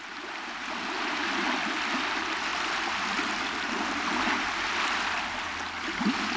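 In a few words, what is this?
ocean waves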